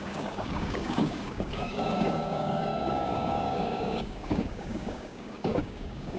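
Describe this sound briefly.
Wind buffeting the microphone, with scattered knocks and bumps as the inflatable boat's seat and tube are handled.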